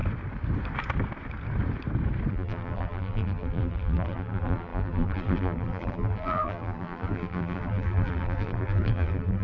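Wind rushing over the microphone and a mountain bike's tyres rolling fast over a dirt and gravel trail, with frequent clicks and knocks from the bike as it runs over bumps.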